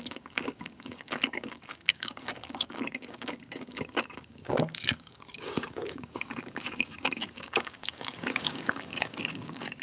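Close-miked wet mouth and chewing sounds of a person eating chewy tteokbokki rice cakes in thick spicy sauce: many small, irregular clicks and smacks.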